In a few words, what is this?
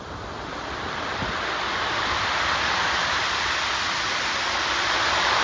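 ocean waves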